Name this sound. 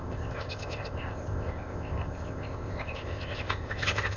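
chicken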